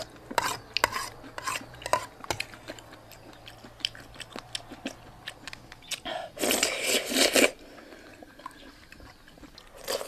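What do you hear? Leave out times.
Metal spoon clinking and scraping against an enamel basin as the last of the broth is scooped up, with loud slurps of hot broth, five or so of them spread through, the last as the basin is tipped up to drink from.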